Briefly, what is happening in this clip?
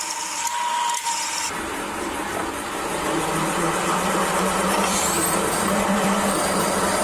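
Sieg X2.7 mini mill's spindle running as a reamer cuts a hole in an aluminium bar.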